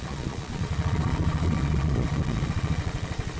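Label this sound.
motorcycle engine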